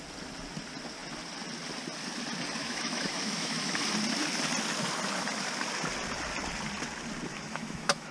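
Rushing water of a small forest stream, swelling to its loudest about halfway through and fading again as the walker passes it. Light footsteps on the trail run underneath, and there is one sharp click near the end.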